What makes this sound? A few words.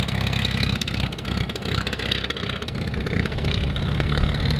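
aircraft engine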